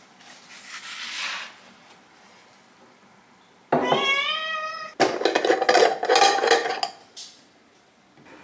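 A soft brushing rustle as the spiral notebook is moved on the table, then a cat meows once, a drawn-out call of about a second with a bending pitch. Right after, the glass jar's metal screw lid is twisted off and the gummy candies inside clink and rattle, the loudest part.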